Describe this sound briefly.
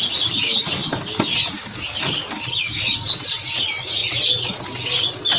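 Many caged songbirds chirping and calling over one another in a dense chatter, with wings fluttering now and then.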